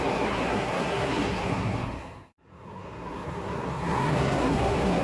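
London Northwestern Railway Class 350 electric multiple unit running fast through the station, a loud steady rush of wheel and air noise. The sound breaks off just under two and a half seconds in. A second train is then heard approaching, growing louder until it passes close.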